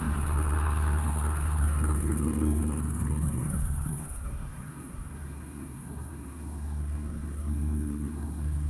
Am Adelsberg, Bad Berka, Germany - Quiet spaces beneath Paulinenturm, Bad Berka insects and drones.
Best listening with headphones.
Vibrant insects chorus, sirenes, air drones, rocks and vehicle engine, distant birds.
This location is beneath a tourist attraction "Paulinenturm".The Paulinenturm is an observation tower of the city of Bad Berka. It is located on the 416 metre high Adelsberg on the eastern edge of the city, about 150 metres above the valley bottom of the Ilm.
Recording and monitoring gear: Zoom F4 Field Recorder, LOM MikroUsi Pro, Beyerdynamic DT 770 PRO/ DT 1990 PRO.
Thüringen, Deutschland, 23 July 2020, ~14:00